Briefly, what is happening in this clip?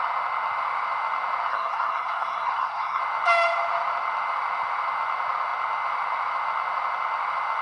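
Sound decoder in an Acme E402B electric locomotive model playing the standing locomotive's steady cooling-fan whoosh, sampled from a real E402, through the model's small loudspeaker.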